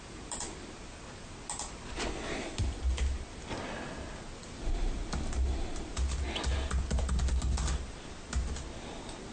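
Typing on a computer keyboard: a few scattered keystrokes at first, then a quick run of keystrokes from about two seconds in.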